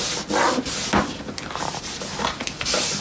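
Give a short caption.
Soft rubbing as spilled craft glue is wiped up, in several short strokes.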